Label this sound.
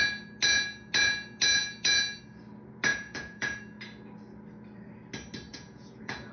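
blacksmith hammering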